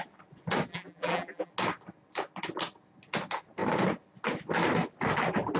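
Clear plastic bag crinkling and rustling as it is handled, in short irregular bursts about two a second.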